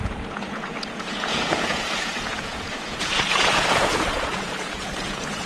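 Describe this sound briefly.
Mountain bike riding through a stream, tyres splashing through the water.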